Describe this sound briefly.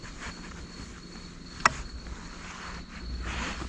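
Steady high-pitched insect trill, with scattered sharp clicks and scuffs of footsteps on pavement.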